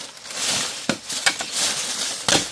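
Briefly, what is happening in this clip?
Bamboo being cut and cracked with a blade.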